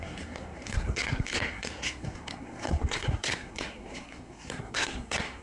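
A tarot deck being shuffled by hand: quick clusters of soft card clicks in three bursts about two seconds apart.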